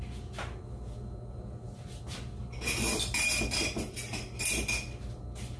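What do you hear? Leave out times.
Kitchen utensils handled: a few light clicks.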